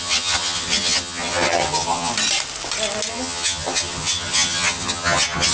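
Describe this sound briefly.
Egg mixture sizzling on a flat steel griddle, with a metal spatula and tongs scraping and clicking against the griddle surface throughout.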